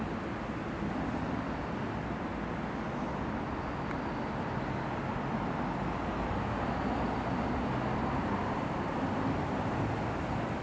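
Steady low rumble of a pair of DD51 diesel-hydraulic locomotives approaching slowly in the distance.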